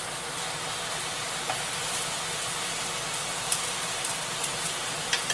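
Chicken, onion, paprika and shirataki noodles sizzling steadily in a frying pan as they are stir-fried with chopsticks, with a few faint clicks.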